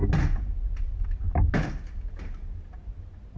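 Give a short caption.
Wooden privacy fence being smashed apart.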